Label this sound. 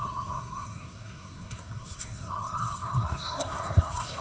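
bird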